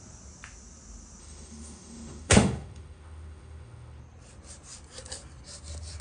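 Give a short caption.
Knife work on a wooden cutting board as raw chicken is cut up: soft rubbing and cutting with four sharp knocks on the board, the last the loudest.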